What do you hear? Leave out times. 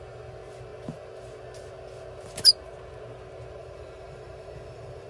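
A steady machine hum runs throughout, with scattered short handling knocks and rustles.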